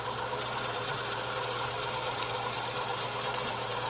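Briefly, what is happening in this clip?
Small electric egg-decorating spinner's motor running steadily with an even whirring hum as it turns an egg.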